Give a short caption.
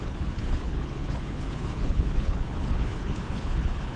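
Wind buffeting the camera microphone.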